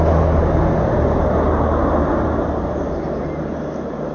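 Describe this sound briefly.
A passing motor vehicle.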